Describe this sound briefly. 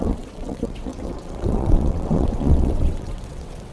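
Steady rain with rolls of thunder.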